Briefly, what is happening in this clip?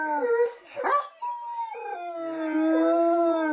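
Two Great Danes howling together in long, wavering howls, with short breaks to draw breath between them.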